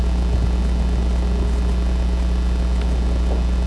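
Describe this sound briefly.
Loud steady electrical mains hum with hiss, carried through the recording system.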